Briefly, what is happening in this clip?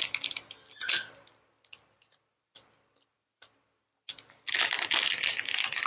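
Close-miked mouth sounds of eating a grilled snakehead fish and vermicelli roll: a few short wet clicks early on.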